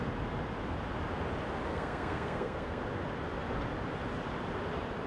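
Steady low rumble of road traffic and running vehicle engines.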